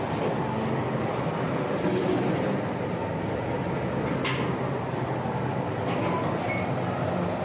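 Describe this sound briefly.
A large pot of carrot halwa being stirred over a steady, loud rumbling background.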